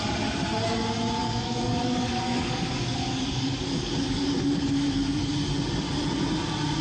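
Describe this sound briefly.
A Sydney electric suburban train accelerating away.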